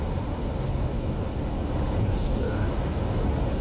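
Steady low road and tyre noise inside the cabin of a 2021 Toyota Sienna hybrid minivan cruising at about 35–40 mph.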